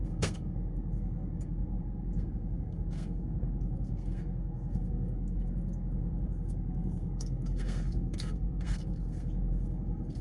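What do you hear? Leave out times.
Eating sounds: a plastic fork scraping and picking at chili cheese fries in a cardboard takeout box, with chewing and scattered small clicks.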